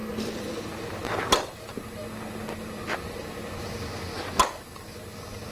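Two sharp smacks of a softball landing in a leather glove, about three seconds apart, over a steady low hum.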